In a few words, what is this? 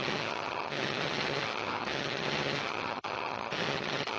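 submachine gun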